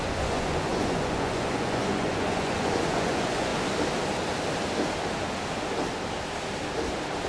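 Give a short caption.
Water jets of an automatic tunnel car wash spraying a car, a steady loud hiss.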